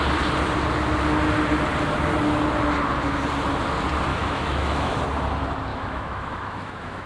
erkrath, hochdahler strasse, autobahn, a3
soundmap: erkrath/ nrw
verkehr auf der A3 aufgenommen morgens im märz 2007 auf einer kleinen autobahnbrücke
project: social ambiences/ - in & outdoor nearfield recordings